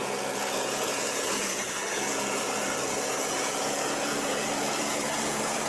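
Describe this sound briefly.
Small scooter engine running steadily at cruising speed, a constant low hum over rushing road and wind noise.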